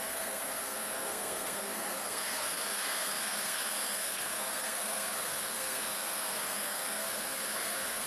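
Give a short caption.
Aluminium die-casting cell running, a steady machinery hum under a constant hiss.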